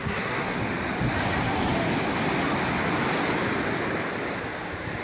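Sea waves breaking on a sandy beach, the surf washing up the shore in a steady rush that swells about halfway through and eases off near the end.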